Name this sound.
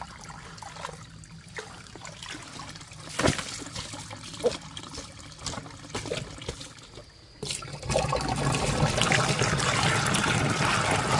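running water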